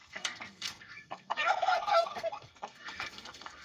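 A duck squawking harshly for about a second as it is grabbed and lifted off the nest, with rustling and knocks of handling before and after.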